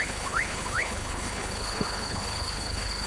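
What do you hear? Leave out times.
Rainforest animal chorus.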